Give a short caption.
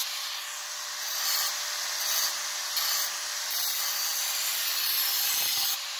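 Angle grinder with a diamond wheel running at full speed and cutting into a paving tile: a steady motor whine under a gritty grinding noise that swells and eases as the wheel is pressed into the cut.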